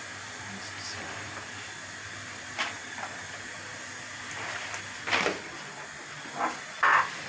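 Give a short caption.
A few short knocks and clatters of a pan and kitchen things being handled, over quiet room tone.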